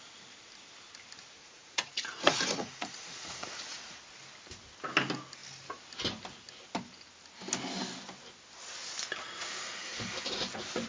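Handling noises: irregular clicks and knocks with rubbing and scraping sounds in between, starting about one and a half seconds in.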